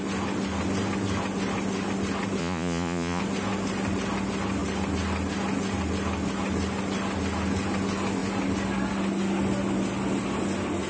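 Sheet-fed offset printing press running: a steady machine hum with a rapid, even mechanical clatter.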